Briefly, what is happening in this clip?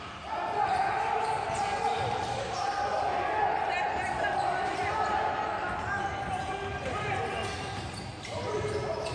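Basketball game on a hardwood court: the ball bouncing, with players and onlookers calling out, echoing in a large gym.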